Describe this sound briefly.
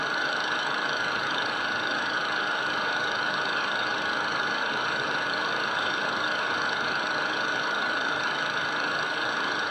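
Steady cockpit noise of a Cessna Citation twin-turbofan business jet on final approach: constant engine whine with a high, steady tone over rushing airflow.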